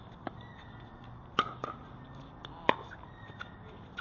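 Pickleball paddles striking the hard plastic ball in a rally: two loud pops about one and a half seconds in and again near three seconds, with fainter clicks of other hits and bounces in between.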